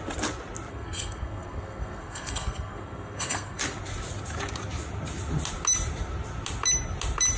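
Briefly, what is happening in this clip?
Scattered clicks and taps of hands handling a plastic 1/14-scale RC truck.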